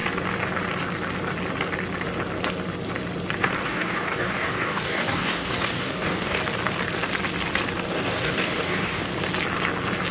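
Cream sauce simmering in a nonstick skillet, with a steady bubbling crackle and a spatula stirring through it. A steady low hum runs underneath.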